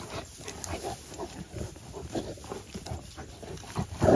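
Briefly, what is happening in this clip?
Cane Corso dogs vocalizing as they roll and play in loose pine straw, with the straw rustling under them.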